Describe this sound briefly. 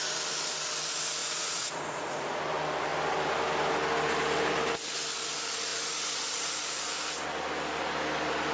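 Compressed-air paint spray gun hissing steadily as it sprays, with a steady hum underneath; the hiss cuts off and restarts abruptly several times.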